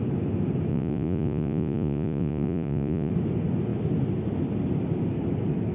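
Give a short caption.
Metro train running, a steady even noise of the moving car.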